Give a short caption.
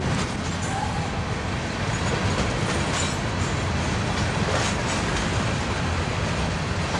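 Freight train of covered hopper cars rolling past: a steady, loud rumble of steel wheels on rail with scattered clacks.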